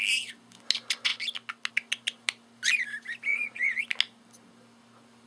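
Pet budgerigar chattering in a wavering, warbled chirp, broken by a quick run of about a dozen sharp clicks, then a second stretch of warbling chatter about two and a half seconds in.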